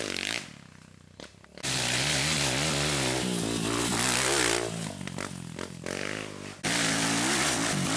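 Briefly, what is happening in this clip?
Enduro dirt bikes revving hard on a dirt trail, engine pitch rising and falling again and again as riders accelerate and shift through the gears. Riders pass one after another, and the sound breaks off abruptly a few times between passes.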